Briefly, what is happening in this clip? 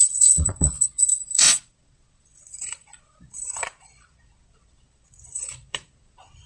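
Sewn fabric squares being cut apart along a marked diagonal line: short, separate cutting strokes and light metallic clicks and clinks from the cutting tool, with fabric being handled between them.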